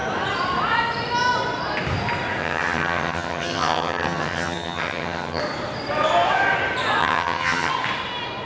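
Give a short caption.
Basketball bouncing on a hardwood gym floor, with unclear voices of players and spectators echoing through the hall.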